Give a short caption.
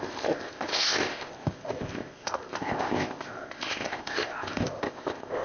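Cellophane shrink-wrap being torn and crinkled off a box of trading cards.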